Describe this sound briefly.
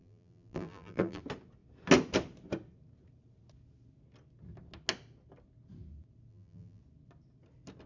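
Plastic cover panel being handled and fitted against the back of a Lexmark CS920/CX920-series printer.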